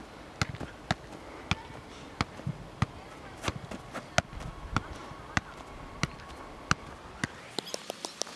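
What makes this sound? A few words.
rain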